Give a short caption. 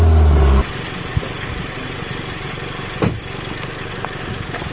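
Peugeot 208 GTi's turbocharged four-cylinder being revved while parked, its pitch climbing, holding high and dropping back several times.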